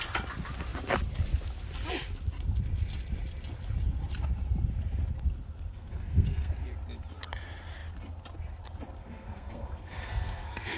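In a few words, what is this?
gate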